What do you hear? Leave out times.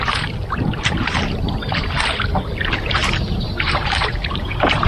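Kayak paddle strokes.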